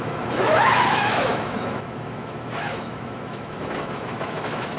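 Heavy zipper on a fabric garage tent's door being pulled open: a rasping sweep about a second in. Softer rustling and scraping of the tarp fabric follow as the door panel is gathered up.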